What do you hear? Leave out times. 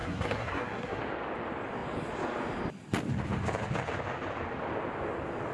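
Tanks firing on a range: several sharp gun blasts over the steady rumble of tank engines and tracks.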